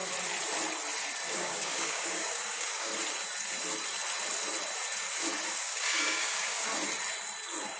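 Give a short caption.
Steady rush and splash of water jets spraying inside a rotary empty-bottle washing machine, rinsing plastic bottles mounted upside down on its nozzles, with a faint steady high whine underneath.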